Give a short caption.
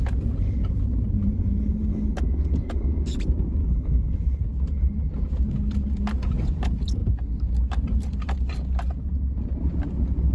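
Pickup truck driving on a snow-covered dirt road, heard from inside the cab.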